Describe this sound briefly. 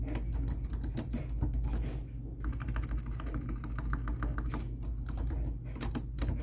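Fast typing on a laptop keyboard: quick runs of key clicks broken now and then by short pauses, over a low steady hum.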